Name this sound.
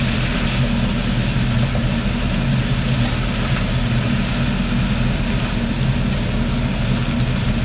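range hood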